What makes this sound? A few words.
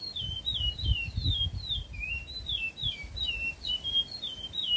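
songbird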